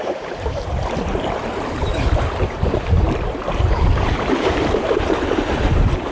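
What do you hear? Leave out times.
Shallow creek water splashing and rushing as a dog wades and splashes through it close by, with irregular low rumbles underneath.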